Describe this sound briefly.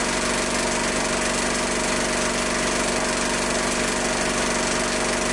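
Steady machine-like hum over an even hiss, unchanging throughout.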